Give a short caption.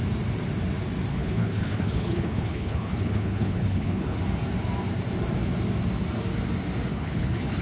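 INKA battery-electric tram prototype rolling past on its track, mixed with road traffic.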